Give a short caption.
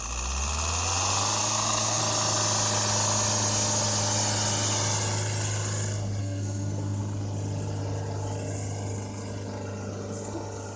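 ARO 4x4 off-road vehicle engines working hard off-road, across several clips.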